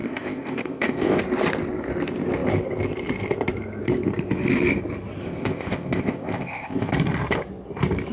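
Toy cars being handled and rolled across a wet plastic surface: scattered clicks, taps and rubbing, with a few sharper clicks.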